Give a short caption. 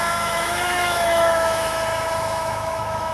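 Electric RC speedboat, a Mini Princess on a 4-cell battery, running flat out across the water.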